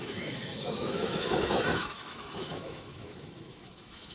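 Radio-controlled car driving fast across grass, motor and tyres running loudly for about two seconds before the sound drops away as it moves off.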